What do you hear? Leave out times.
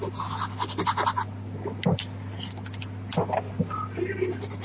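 Pastel pencil strokes scratching on black velour pastel paper, in quick runs of short strokes broken by pauses. A faint steady low hum runs underneath.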